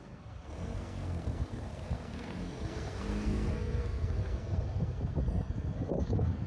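A motor vehicle's engine drones past close by on the street, growing louder from about half a second in, with a few loud low bursts of rumble near the end.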